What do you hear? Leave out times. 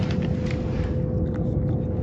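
A cat eating wet cat food from a ceramic bowl: irregular wet chewing with small clicks and tongue smacks. A steady faint hum runs underneath.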